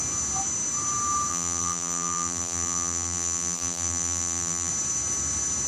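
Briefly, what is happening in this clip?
Steady low background hiss and hum with a faint, steady high-pitched whine.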